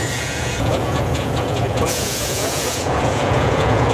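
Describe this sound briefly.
The Chiemseebahn's 1887 Krauss steam tram locomotive running, heard from its cab.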